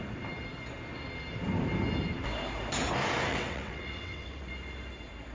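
Steel shipping-container door hardware being forced: a rumbling scrape just under two seconds in, then a louder sudden clank with a grinding scrape about three seconds in as the locking bar is pulled, over a steady low hum.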